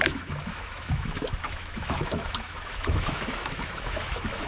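Small waves lapping and slapping against the hull of a bass boat, over a steady low rumble, with scattered small knocks.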